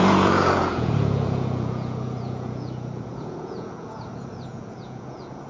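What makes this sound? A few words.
vehicle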